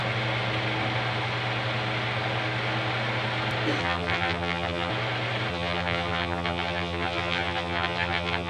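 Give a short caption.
Steady machine hum with a hiss, even throughout, with a few faint ticks.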